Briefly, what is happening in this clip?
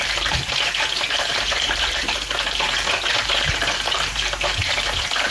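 Chicken frying in hot oil.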